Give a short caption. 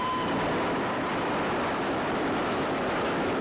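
Steam express train passing through the station at speed without stopping.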